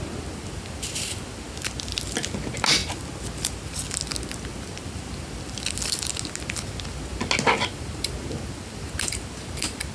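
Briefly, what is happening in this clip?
A filled plastic piping bag being handled and squeezed: soft crinkling of the plastic and a few scattered sharp clicks.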